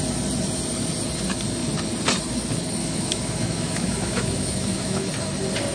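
Steady low rumble of background noise, with a few light clicks and taps as hands handle toy packages on the shelf hooks, the sharpest about two seconds in.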